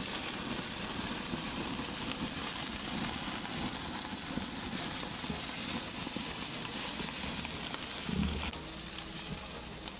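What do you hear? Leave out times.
Jerk-marinated porgies sizzling on a charcoal grill over open flames: a steady, loud hiss.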